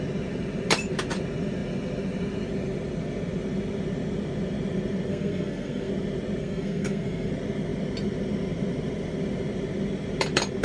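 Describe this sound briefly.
Steady rumble of a lampworking bench torch burning while borosilicate glass is worked in its flame. Sharp glass clinks of rods or tube knocking together.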